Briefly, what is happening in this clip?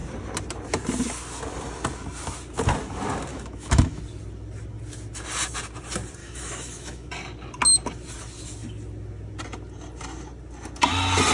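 Lathem 7000E time clock taking in a time card and printing on it: small handling clicks and knocks.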